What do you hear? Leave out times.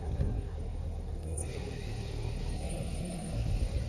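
A car's engine running steadily with a low hum as the car moves about a driveway.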